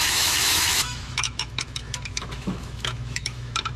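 A power tool runs on a fuel bowl bolt with an even hiss and stops about a second in. Then come scattered light metallic clicks and clinks of tools and parts being handled, over a low steady hum.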